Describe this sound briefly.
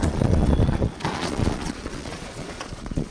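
Wind buffeting the microphone while the laminate jib flaps and brushes against it, a loud rush broken by sharp cracks.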